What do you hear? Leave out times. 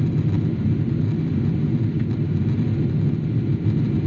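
Cabin noise inside a Boeing 777 climbing after takeoff: a loud, deep, even drone of the jet engines and rushing air, unchanging throughout.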